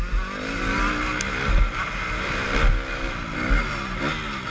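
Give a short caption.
Honda CRF250 dirt bike's four-stroke single-cylinder engine heard from on the bike, running hard under changing throttle, its pitch rising and falling with each shift and roll-off. Frequent low thumps mix in with the engine.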